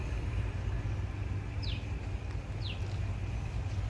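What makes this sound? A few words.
bird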